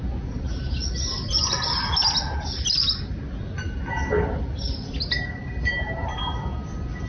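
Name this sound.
wind chime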